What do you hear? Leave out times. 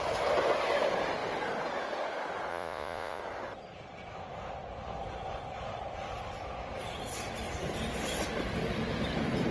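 Freight train of tank wagons passing close by: a continuous rumble of steel wheels on rail with clattering over the rail joints, swelling and easing as the wagons go by.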